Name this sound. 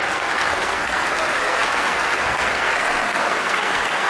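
audience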